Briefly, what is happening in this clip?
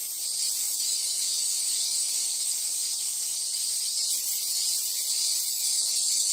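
Chorus of Japanese singing insects: a steady, high-pitched insect drone, with fainter, higher pulsing that comes and goes a few times.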